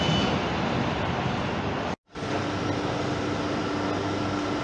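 Rumbling noise from a train that has just run through the platform, cut off abruptly about two seconds in. Then a Thameslink electric multiple unit stands at the platform with a steady electrical hum.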